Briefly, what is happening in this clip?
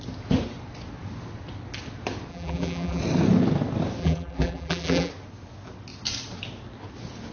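A cardboard vacuum-cleaner box being handled and opened.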